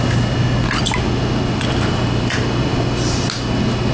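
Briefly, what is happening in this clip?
Eggs being cracked one after another on the rim of a stainless steel bowl.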